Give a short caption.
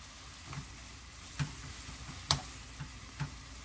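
Blanched young perilla leaf shoots sizzling in perilla oil in a pan as they are stir-fried with a wooden spoon.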